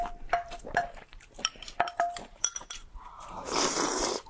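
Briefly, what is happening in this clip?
Close-miked eating: chewing and lip smacks on sliced beef and enoki mushrooms in chili broth.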